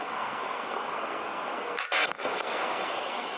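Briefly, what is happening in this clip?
Air rifle shots.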